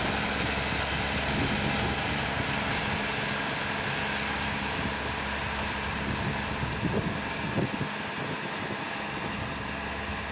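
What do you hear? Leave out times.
Schlüter 1500 TVL tractor's diesel engine running steadily under load as it pulls a slurry tanker across a field.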